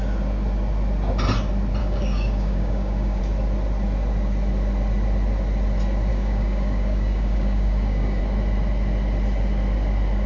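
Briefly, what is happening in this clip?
JR East 701 series electric train running, heard inside the passenger car: a steady rumble of wheels on rail and running gear.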